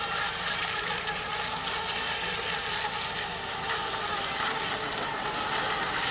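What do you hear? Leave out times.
Steady whine of several electric RC racing boats' motors running flat out across the water over a background hiss.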